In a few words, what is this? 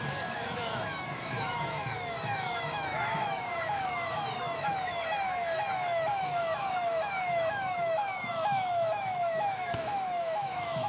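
police siren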